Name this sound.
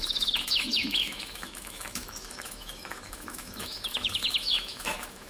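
bird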